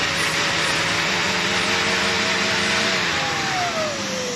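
Off-road vehicle's diesel engine revved by hand at the injection pump: it holds steady at raised revs, then the revs fall away over the last second or so.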